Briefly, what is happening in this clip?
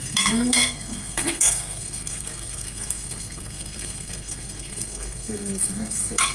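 Metal spoon clinking and scraping against an earthenware tagine dish while prunes and raisins are spread over the stew.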